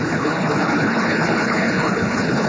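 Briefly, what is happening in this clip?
2004 Ford F-150 engine idling steadily, with the tick that a newly installed VCT (variable cam timing) solenoid has not cured.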